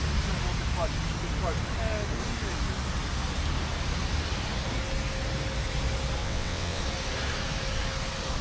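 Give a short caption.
Loud rushing, rumbling noise of wind buffeting the camera microphone, with faint voices underneath.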